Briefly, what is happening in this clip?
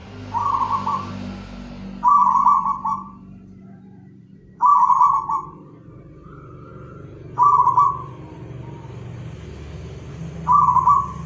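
Zebra dove (perkutut), a local strain, cooing.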